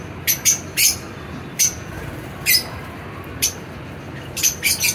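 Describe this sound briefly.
A flock of lovebirds calling with short, shrill chirps, coming in irregular clusters with a few brief quieter gaps.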